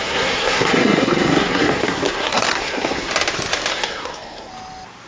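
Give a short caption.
A 2013 Buick Enclave's V6 running as the SUV drives away over gravel, its tyres rolling on the loose stones.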